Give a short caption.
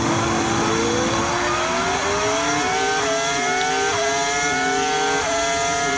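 The Ferrari F2004's V10 and the 2015 Ducati MotoGP bike's V4, heard together at full throttle. Each climbs steadily in pitch and drops sharply at every upshift, a string of gear changes one after another as both accelerate flat out.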